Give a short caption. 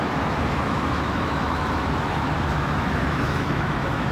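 Daihatsu Esse's small three-cylinder engine idling steadily, heard with the hood open.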